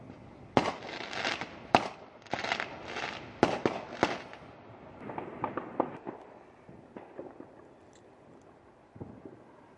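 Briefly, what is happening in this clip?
Fireworks going off.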